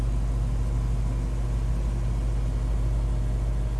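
The Lexus RC F's 5.0-litre V8 idling, a steady low hum with no change in pitch.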